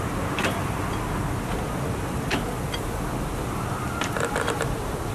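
Sharp light clicks and taps at a charcoal kettle grill while tortillas are set on its grate: three single clicks about two seconds apart, then a short rattle of small clicks, over a low steady background.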